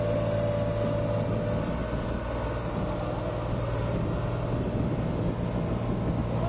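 New Holland 3600-2 tractor's diesel engine running steadily while it pulls a trolley fully loaded with earth.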